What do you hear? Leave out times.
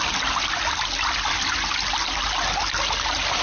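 Shallow rocky stream trickling steadily over stones. A few brief, sharper sounds stand out.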